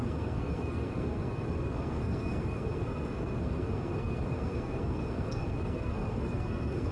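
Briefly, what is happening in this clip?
A steady low rumble with a thin, steady high whine above it that does not change.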